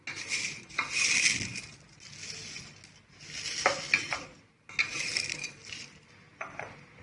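Crisp, sun-dried fenugreek leaves (kasuri methi) rustling and crackling in repeated bursts as they are handled into a storage container, with a few sharp clinks of the container.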